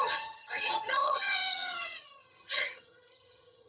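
A toddler crying loudly: a couple of wailing cries, then one long wail that slowly falls in pitch and trails off near the end.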